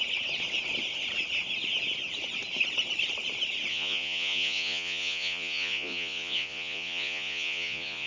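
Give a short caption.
A large flock of week-old chicks peeping continuously: a dense, high chorus of many overlapping cheeps.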